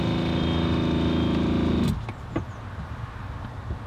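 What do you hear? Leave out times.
Fiamma camper water pump (7 litres a minute) switched on to feed the gas water heater.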